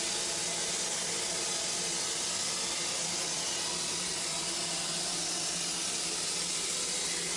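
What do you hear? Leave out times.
Vulcan Iron Works steam locomotive standing under steam: a steady hiss of escaping steam with a steady mechanical hum beneath it.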